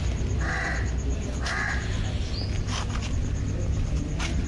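A bird calling twice, two short harsh calls about a second apart, with a few sharp clicks later and a steady low rumble beneath.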